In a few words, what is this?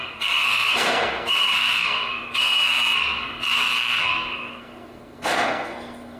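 warning alarm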